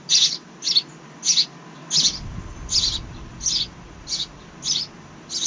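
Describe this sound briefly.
House wrens chirping.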